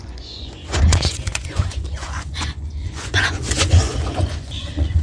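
Irregular rustling and knocking of a phone being handled and moved close to its microphone, over a steady low rumble, with the loudest knocks about half a second in and about three and a half seconds in.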